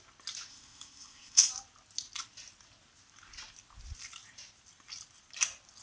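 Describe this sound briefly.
Close-up eating by hand: fingers squishing rice and carp curry on a steel plate, with wet chewing and crunching, heard as a dense string of short wet clicks and smacks.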